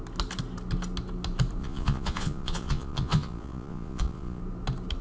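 Typing on a computer keyboard: a run of irregular keystrokes, with one louder key strike near the end.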